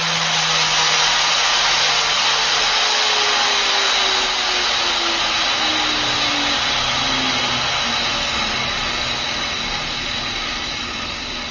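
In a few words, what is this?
angle grinder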